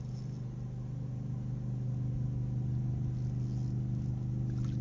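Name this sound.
motor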